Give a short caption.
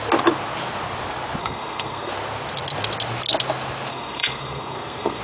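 Irregular light clicks and knocks of hands working around the engine's cooling fan and fan clutch, clustered in bursts with quiet gaps between them.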